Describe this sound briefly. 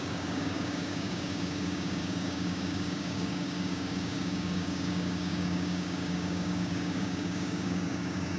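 Rotary compressor and exhaust fan of a homemade dehumidifier built from window AC coils, running with a steady hum and rush of air.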